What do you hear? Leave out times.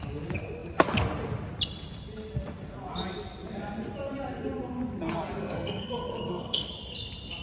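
Badminton doubles rally on a wooden court.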